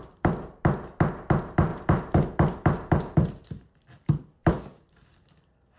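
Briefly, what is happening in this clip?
A hard Moroccan sugar loaf being chopped at with a large kitchen knife on a counter.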